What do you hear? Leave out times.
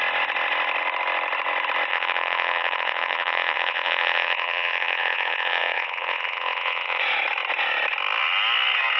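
STIHL 070 two-stroke chainsaw running at full throttle while ripping a hardwood log lengthwise, a steady high engine note.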